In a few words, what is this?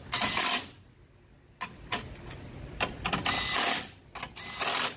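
tool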